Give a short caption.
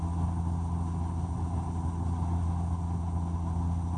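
Steady drone of an airliner's engines and rushing airflow heard inside the passenger cabin during the approach, with a strong, even low hum beneath it.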